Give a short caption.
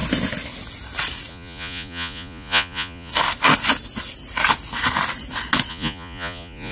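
Insects droning in one steady high-pitched band, with scattered sharp snaps and rustles throughout.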